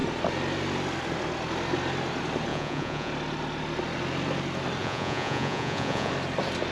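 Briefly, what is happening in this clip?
Ford Bronco Badlands running at low speed off-road, a steady engine note with noise from the trail.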